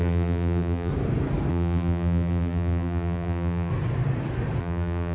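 Steady road traffic noise with a low engine hum running throughout.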